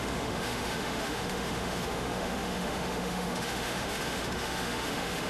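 Single-engine Cessna trainer's piston engine and propeller running steadily on approach, heard inside the cabin as an even, loud noise.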